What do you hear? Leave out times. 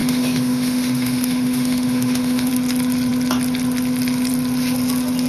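Egg, tomato and cilantro sizzling in a skillet while a metal fork stirs and pushes them about, with a couple of sharp taps of the fork on the pan. A steady low hum runs underneath.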